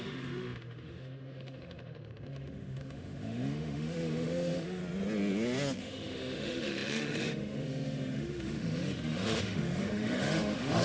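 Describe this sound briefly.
Several dirt bike engines revving, their pitch repeatedly rising and falling as the riders work the throttle around the track.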